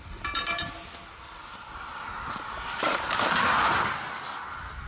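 Metal clinking, most likely the rusty scrap finds and magnet gear in a metal bucket. A short ringing clink comes about half a second in, then a sharp knock about three seconds in followed by about a second of rushing noise.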